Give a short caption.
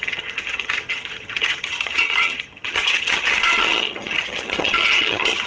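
Blocks of hard brown sugar candy dropped into a dry metal wok, clattering and rattling against the pan in several clusters.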